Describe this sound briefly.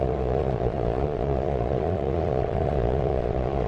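A steady, loud mechanical drone with a low rumble underneath, unchanging throughout. No separate strokes of the brush stand out.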